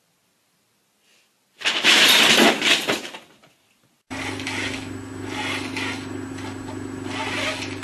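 A paper bag crinkling and rustling loudly for about two seconds as a cat scrambles into it and knocks it over. Afterwards there is a steady low hum with background hiss.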